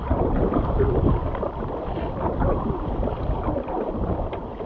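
Wind buffeting the microphone in a low, steady rumble over water sloshing and paddle strokes as an inflatable stand-up paddleboard is paddled across a choppy loch.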